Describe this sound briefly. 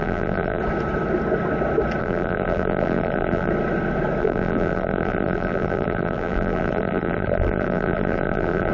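Underwater sound of a swimming pool picked up by a submerged camera: a steady rushing noise with a constant hum.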